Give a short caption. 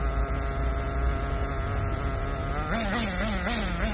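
Kyosho RC truggy's small nitro glow engine running: idling steadily.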